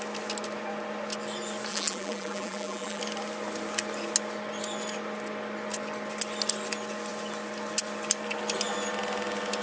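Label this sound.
hand tools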